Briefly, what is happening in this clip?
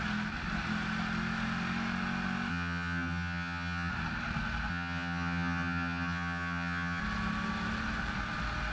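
SK Lite Modified race car's V8 engine at racing speed, heard from inside the cockpit.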